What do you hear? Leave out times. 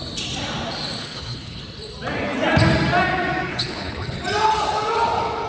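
A basketball bouncing on a sports-hall floor in repeated knocks, with players' voices calling across the echoing hall during a game.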